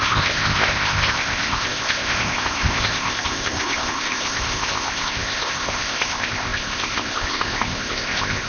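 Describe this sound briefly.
Shallow stream water flowing and trickling, a steady even hiss, with a thin high-pitched whine above it that breaks off briefly a few times.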